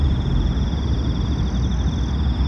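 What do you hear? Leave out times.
Night insects trilling steadily in a high, even chorus over a steady low rumble.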